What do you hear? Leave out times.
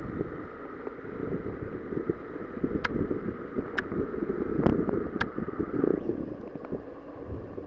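Water heard through a submerged camera: a steady underwater hum.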